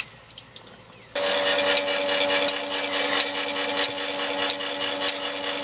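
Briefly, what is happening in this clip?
Portable bucket milking machine running.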